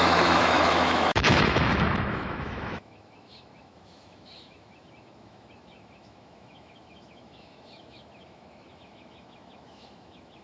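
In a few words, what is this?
engine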